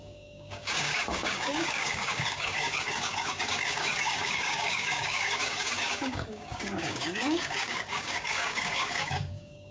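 Wire balloon whisk beating a thin liquid batter in a wooden bowl: a fast, steady clatter of wire against wood with sloshing liquid. It starts about a second in, stops briefly past the middle, then resumes and stops shortly before the end.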